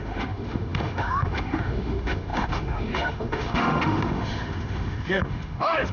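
A basketball bouncing on an outdoor asphalt court: a few single heavy thuds a second or more apart, the loudest about five seconds in. Men's voices call out and talk between the bounces.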